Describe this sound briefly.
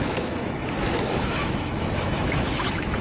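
Steady wind and small waves lapping against a kayak, with a few faint clicks.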